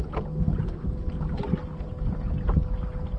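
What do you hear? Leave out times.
Small waves slapping irregularly against the hull of a small boat on choppy water, with a low rumble of wind on the microphone.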